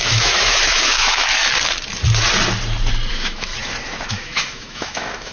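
Trading cards being gathered and handled by hand: a crinkly rustle for about two seconds, then fainter rustling and a few light taps.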